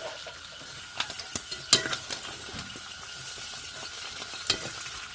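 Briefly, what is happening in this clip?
Chicken frying in hot oil in a pan, sizzling steadily.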